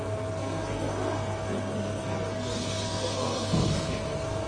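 Takisawa TS-3000YS CNC turning center running with a steady hum and a thin steady whine. About two and a half seconds in, a hiss lasts about a second and a half, with a short thud near its end.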